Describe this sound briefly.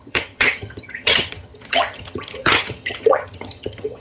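Cooking oil glugging out of a plastic bottle and splashing into a stainless steel wok.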